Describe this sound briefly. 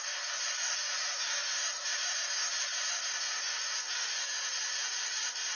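ZVS-driven Tesla coil throwing continuous arcs.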